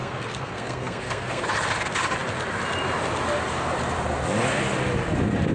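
A hill-climb car's engine running as the car drives past on the course, its pitch rising briefly about four seconds in. From about five seconds in, a loud low rumble of wind on the microphone covers it.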